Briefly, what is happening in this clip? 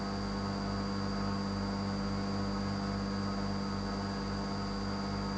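Syil X5 Pro CNC mill running a program, its spindle turning an end mill that cuts aluminium stock.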